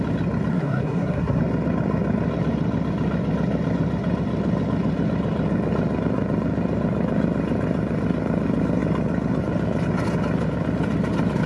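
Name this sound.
aircraft engine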